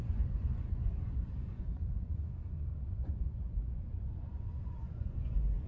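Steady low rumble of a car driving slowly through town streets, heard from inside the car's cabin.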